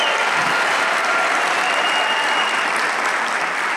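Large auditorium audience applauding, the clapping slowly dying away.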